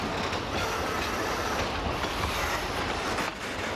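Narrow-gauge passenger carriages rolling past at close range, their wheels clattering over the rail joints.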